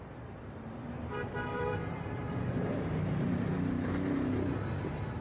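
City traffic with car horns honking: one horn sounds about a second in and another starts near the end, over a traffic rumble that grows louder.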